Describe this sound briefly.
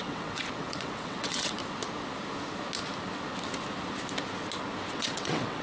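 Kitchen handling sounds: irregular light clicks and taps of small objects and utensils over a steady low background noise.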